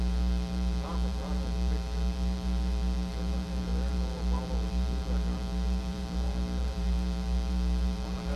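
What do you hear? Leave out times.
Steady, loud 60 Hz mains hum with its string of overtones, induced into the recording by powering the camera from its AC adapter: a ground-loop fault in the audio.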